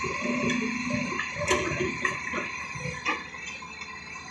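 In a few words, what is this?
excavator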